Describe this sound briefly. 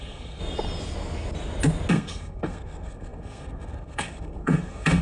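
Hammer striking a wooden chair frame while a broken leg is mended.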